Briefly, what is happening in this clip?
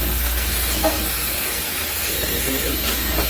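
Pot of spare ribs cooking on the stove, sizzling steadily over a low hum, with a few faint clicks.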